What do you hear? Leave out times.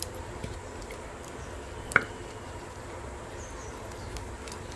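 Fingers mashing roasted okra, onion and chili in a small steel bowl, giving short clusters of sharp clicks and taps against the steel, a few times with quiet between.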